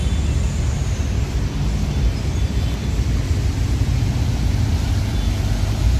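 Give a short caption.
Steady low outdoor rumble of background noise, with no distinct events.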